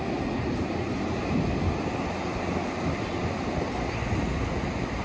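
Sea surf breaking and washing steadily on the beach, with wind rumbling on the microphone.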